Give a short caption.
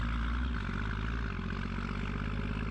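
Case 2294 tractor's six-cylinder turbo diesel pulling a loaded forage wagon, under heavy load and blowing black smoke.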